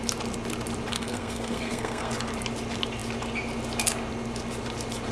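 Airedale terrier licking soft-serve ice cream from a cone: soft wet smacking and small clicks of tongue and jaws, with one louder click about four seconds in.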